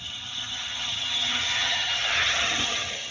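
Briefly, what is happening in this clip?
Electric 700-size KDS radio-controlled helicopter flying low.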